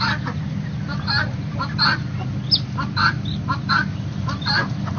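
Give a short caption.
A flock of young pheasants calling.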